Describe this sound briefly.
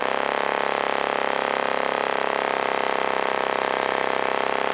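1947 HP Series I 3.5 cc spark-ignition model aero engine being hand-flicked by its wooden propeller.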